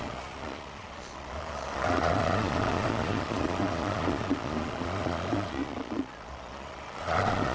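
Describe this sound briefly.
Heavy diesel engine of an 8x8 off-road trial truck working under load, revving up and easing off again and again, with a few short drops where the throttle is lifted.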